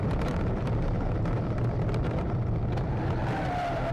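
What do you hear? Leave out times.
ATV engine running as its front plow blade pushes and scrapes snow and slush, loud and rough with a heavy rumble.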